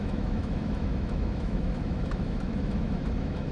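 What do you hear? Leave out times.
Steady low rumble of a car idling while stopped, heard from inside the cabin.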